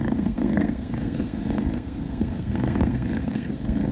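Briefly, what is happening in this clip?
Domestic cat purring faintly and steadily.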